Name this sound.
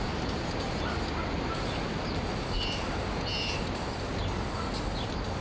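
bird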